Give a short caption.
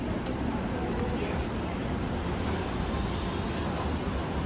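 Steady road traffic noise: a continuous low rumble of passing vehicles.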